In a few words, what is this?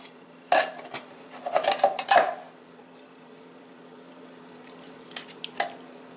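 kitchenware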